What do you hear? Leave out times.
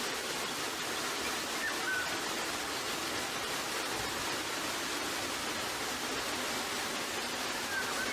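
Steady rushing noise.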